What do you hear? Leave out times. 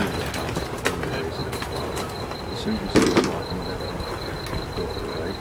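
Armoured sparring.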